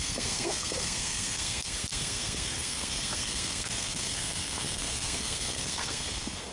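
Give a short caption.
Wood fire burning in a small folding steel Firebox stove.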